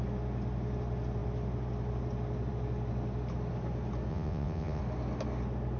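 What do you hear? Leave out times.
Semi-truck's diesel engine droning steadily at cruising speed, heard inside the cab together with tyre and road noise, with a few faint clicks and rattles from the cab.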